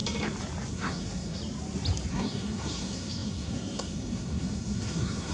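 A run of about six short, high animal chirps, about two a second, starting after about a second and a half, over a steady low outdoor background noise.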